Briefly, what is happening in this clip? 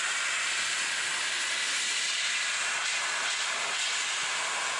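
Hose-fed pet blow dryer blasting air through a golden retriever's thick coat: a loud, steady hiss of rushing air that wavers a little in level as the cone nozzle is moved across the fur.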